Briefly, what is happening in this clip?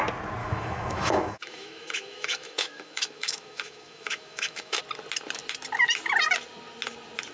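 Santoku-style chef's knife slicing zucchini on a plastic cutting board: sharp knocks of the blade striking the board with each cut. The first few strokes are loud.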